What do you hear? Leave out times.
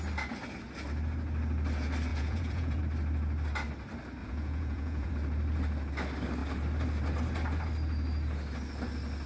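Automated side-loader garbage truck's diesel engine running at a steady low rumble as it pulls up to the bins.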